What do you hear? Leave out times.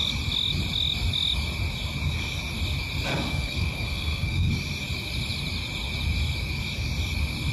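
Insects chirping faintly.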